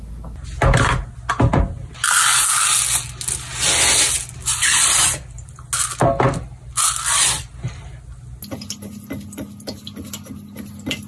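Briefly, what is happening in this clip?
Kitchen sink sounds: tap water running in spells.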